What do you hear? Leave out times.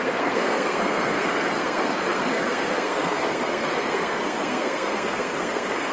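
Shallow river rapids rushing steadily.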